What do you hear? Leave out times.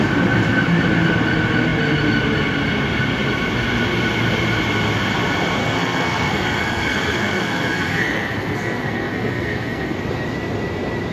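Elizabeth line Class 345 train braking to a stop at the platform.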